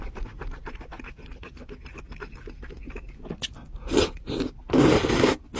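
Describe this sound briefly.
Close-miked eating sounds.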